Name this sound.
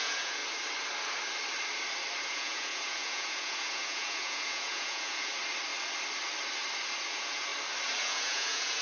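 hair dryer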